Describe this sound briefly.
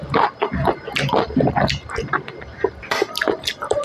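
Close-miked chewing of smoked chicken with perilla seeds and rice: a continuous run of quick wet smacks and clicks from the mouth.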